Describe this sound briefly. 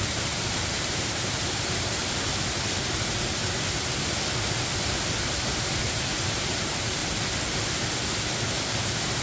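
Double-drop waterfall rushing: a steady roar of falling water.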